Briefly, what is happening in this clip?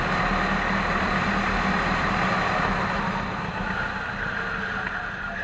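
Go-kart engine running hard, heard from the driver's seat, its pitch rising and falling with the throttle through the corners.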